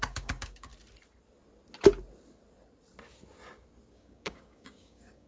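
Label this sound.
slime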